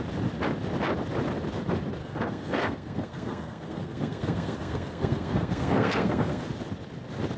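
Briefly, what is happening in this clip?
Wind buffeting the microphone of a motor scooter ridden at road speed, with irregular gusts, over the Suzuki scooter's engine and tyre noise.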